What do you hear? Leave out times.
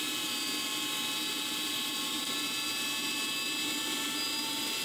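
RC model turbojet engine (about 70 lb thrust) starting up.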